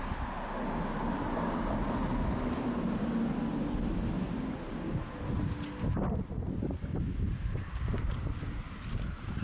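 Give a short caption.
Street traffic: car engines running and tyres passing along the road.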